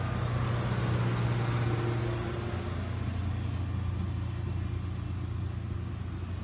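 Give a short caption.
Union Pacific passenger train cars rolling past on the rails.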